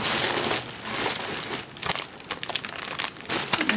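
Plastic packaging of craft supplies crinkling as it is handled, with a run of light clicks and taps in the second half.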